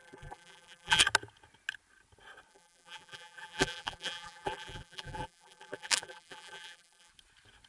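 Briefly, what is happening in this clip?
Rushing air and rattling gear on a tandem paraglider in flight.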